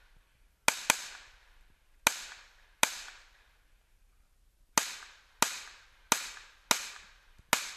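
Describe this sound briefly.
Handgun shots fired in quick pairs, about sixteen in all, as a competitor shoots a practical-pistol match stage; each crack trails off in a short echo.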